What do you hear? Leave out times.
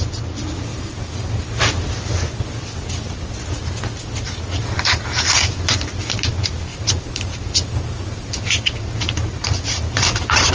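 Construction paper being folded and pressed by hand, faintly rustling and crinkling in irregular bursts with a few sharp clicks, over a steady low hum.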